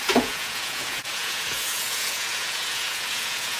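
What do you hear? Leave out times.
Udon noodles and minced pork sizzling as they stir-fry in a nonstick frying pan, with a few sharp knocks of the utensil against the pan.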